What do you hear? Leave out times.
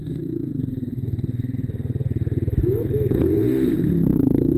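Several off-road dirt bike engines running.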